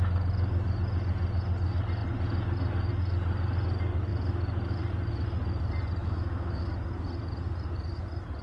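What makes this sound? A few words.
train horn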